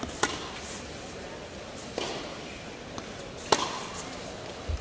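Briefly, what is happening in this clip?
Tennis practice rally.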